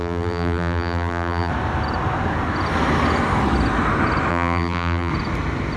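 Train rumbling steadily on the curve, a deep low drone under a rushing noise that swells for a second or so about three seconds in.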